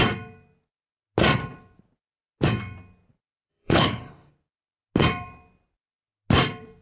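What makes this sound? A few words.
metal gate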